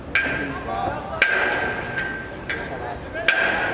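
A series of sharp metallic knocks, five in all at uneven spacing, each leaving a short ringing tone at the same pitch, with people talking under them.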